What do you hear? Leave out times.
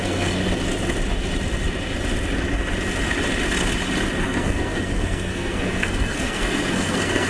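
Kubota DC-70 Plus crawler combine harvester running steadily while it cuts and threshes rice: a constant low engine drone with a dense mechanical rush over it.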